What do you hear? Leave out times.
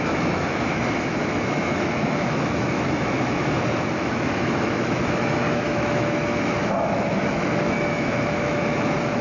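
Dockside container gantry crane's machinery running: a steady mechanical noise with a constant whine over it.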